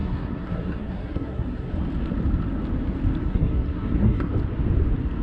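Wind rumbling over the microphone of a camera on a moving bicycle, gusty and growing louder in the second half.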